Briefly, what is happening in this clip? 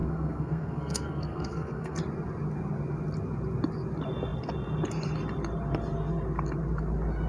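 Close-miked chewing of soft black forest cake with whipped cream, with scattered sharp clicks, over a steady low hum.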